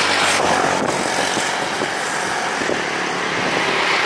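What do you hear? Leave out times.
Road traffic passing close by.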